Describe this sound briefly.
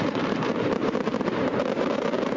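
Fireworks display: a dense, steady crackling and popping of aerial shells and ground fountains, with no pause and no single bang louder than the rest.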